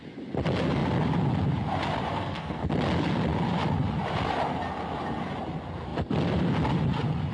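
Heavy artillery barrage: big guns firing and shells bursting in a continuous rumble of blasts, with a short lull at the start broken by a sudden blast about half a second in.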